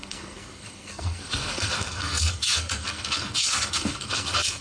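Irregular scratching and rubbing with soft low thumps, starting about a second in: a two-week-old Great Swiss Mountain Dog puppy squirming and scrabbling on a weighing scale.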